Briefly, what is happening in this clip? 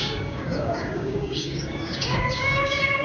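House sparrows chirping, many short chirps overlapping throughout, with wings flapping as birds fly in and out.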